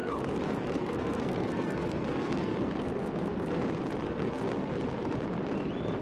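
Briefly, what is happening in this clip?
Fireworks display going off in a dense, continuous crackle and rumble.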